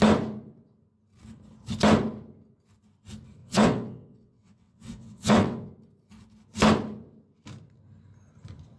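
Knife chopping thin slices off a peeled white radish (daikon) onto a plastic cutting board: five crisp chops, roughly one every one and a half seconds, with a few faint taps between.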